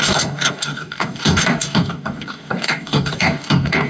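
Ratchet wrench clicking in short, uneven runs as a mount bolt is turned.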